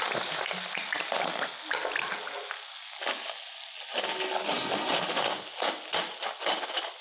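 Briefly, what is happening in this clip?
Potato and corn-starch spirals deep-frying in hot oil in a pan: dense sizzling and crackling.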